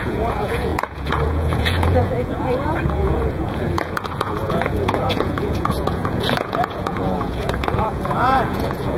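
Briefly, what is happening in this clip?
Paddleball being played: irregular sharp smacks of the rubber ball struck by paddles and rebounding off the concrete wall, with sneakers scuffing on the court. Players' voices chatter in the background.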